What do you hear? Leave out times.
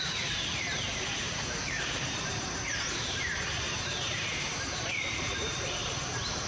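Outdoor forest ambience: a steady high insect drone.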